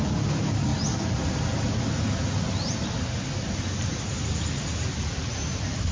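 Outdoor background: a steady low rumble with faint high steady tones, and two faint quick rising chirps, about half a second and two and a half seconds in.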